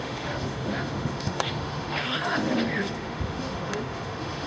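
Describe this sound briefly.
Scattered shouts and calls from soccer players and spectators on the field, too distant to make out, over a steady outdoor background with a few faint knocks.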